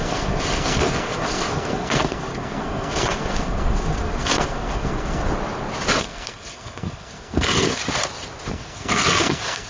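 Compact shovel chopping and scraping into wet, packed snow, a short stroke about every second, then two longer scrapes near the end.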